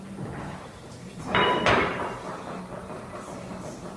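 Short metallic clanks from a plate-loaded barbell in a squat rack as the lifter sets his grip: one about one and a half seconds in, another near the end, each with a brief ring.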